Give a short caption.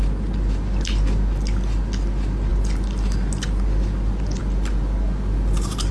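A person biting and chewing raw carrot, with irregular crisp crunches.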